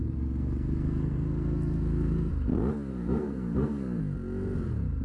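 Ducati Hypermotard 821's L-twin engine running steadily under way, then revving up several times in quick succession about halfway through before settling back to a steady run.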